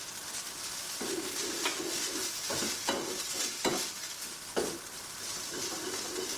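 Chicken and pak choi sizzling in oil in a hot frying pan while metal tongs keep turning them, with several sharp clacks of the tongs against the pan.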